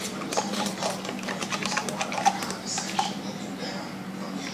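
A utensil stirring a sticky soap-and-syrup slime mixture in a cup, giving quick, irregular light clicks and scrapes.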